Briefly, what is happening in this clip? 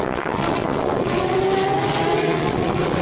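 Racing superbikes (600–1000cc) passing at speed, their engines revving high and climbing in pitch as they accelerate. Several engines overlap, and one fades out before others rise again.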